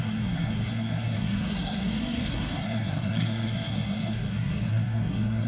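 Diesel engines of tractors and an excavator running steadily at a low, even pitch, a heavy idling drone with a slight dip about one and a half seconds in.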